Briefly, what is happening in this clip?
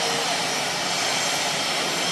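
F/A-18 Hornet jet engines running at taxi power: a loud, steady rush with a high-pitched turbine whine.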